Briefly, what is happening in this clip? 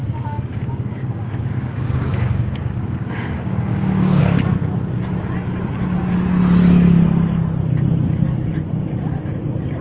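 Road traffic: a steady low engine rumble.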